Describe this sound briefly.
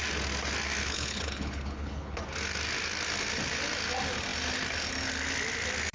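A handheld angle grinder runs with a steady harsh grinding noise as steel form-tie rods sticking out of a concrete wall are cut off.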